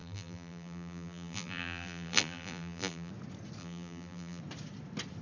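Denim being spread out and handled on a tabletop: soft cloth rustling with about six light clicks and knocks, the loudest near the middle.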